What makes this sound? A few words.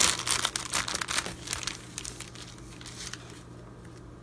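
plastic and paper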